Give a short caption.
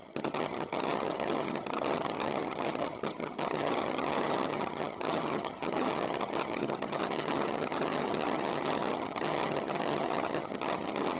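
Daylight fireworks battery: aerial shells bursting into rapid, near-continuous strings of bangs and crackles.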